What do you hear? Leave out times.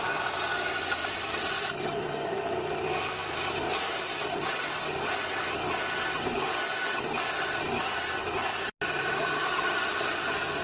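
Band saw cutting a wooden knife-handle scale, a steady dense blade noise.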